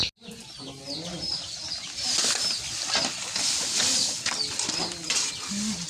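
Chickens clucking, with chicks peeping in many short, falling cheeps. A hiss rises for about two seconds in the middle.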